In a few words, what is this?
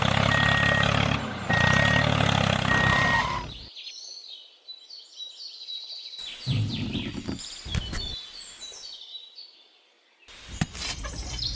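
tractor engine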